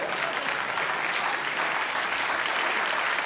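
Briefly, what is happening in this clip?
Studio audience applauding steadily: dense clapping from many hands at an even level.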